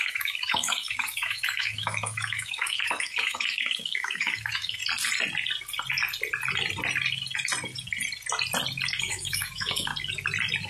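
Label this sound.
frying oil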